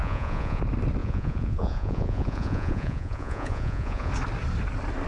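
Steady, loud wind rushing over the microphone during a fast mountain-bike descent, over a low rumble of tyres rolling on a dry, sandy dirt trail.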